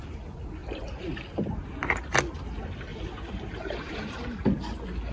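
Footsteps on the wooden planks of a footbridge, with two sharp knocks a little after one and a half seconds in, over a low outdoor rumble and faint distant voices.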